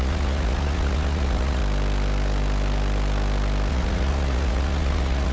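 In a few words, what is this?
quadcopter motor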